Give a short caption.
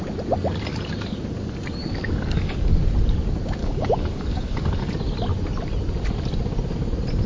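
Steady low outdoor rumble from the water around a floating bamboo platform, with faint bird chirps now and then and a few light taps as fish are laid out on a bamboo drying mat.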